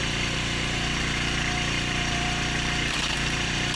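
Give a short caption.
A gas-engine hydraulic log splitter running steadily as it works.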